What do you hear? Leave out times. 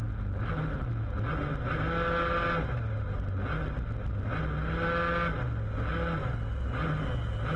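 Laydown enduro racing kart's engine heard from on board at speed.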